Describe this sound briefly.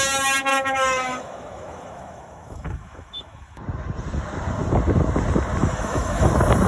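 A lorry's diesel engine pulls past, rising in pitch.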